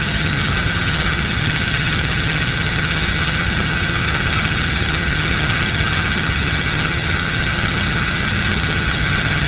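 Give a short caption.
Biplane's radial engine running steadily in flight, with a constant rush of air over the microphone.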